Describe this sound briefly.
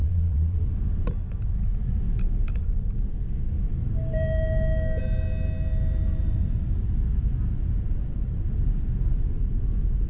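Steady low engine and road rumble of a RapidKL city bus on the move, with a few sharp rattling clicks.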